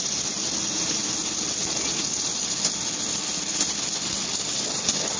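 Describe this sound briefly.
Submerged-arc welding head on a column-and-boom welding manipulator running along a flux-covered seam: a steady loud hiss with a low machine hum and a few scattered sharp clicks.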